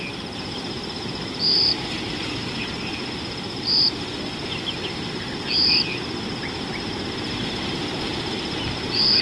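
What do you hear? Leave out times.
Insects chirring.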